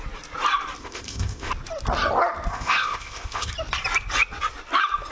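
Several dogs playing together, giving a few short barks and yips over a low rumble.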